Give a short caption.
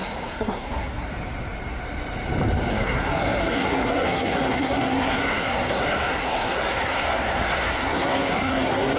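Electric commuter trains passing close below on the tracks.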